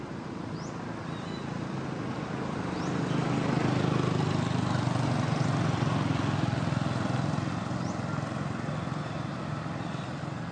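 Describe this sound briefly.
A passing vehicle.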